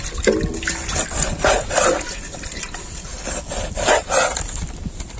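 A dog making short calls several times, with a brief pitched cry about half a second in.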